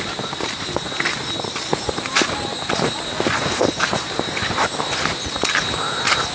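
Footsteps on a dirt hillside path: faint, irregular scuffs and crunches, about two steps a second.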